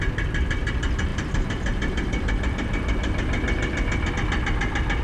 allotment, Neukölln, Berlin - de/construction works
all shacks and allotment houses are gone now, machines are deconstruction former concrete structures, preparing the ground for the A100 motorway
(Sony PCM D50, DPA4060)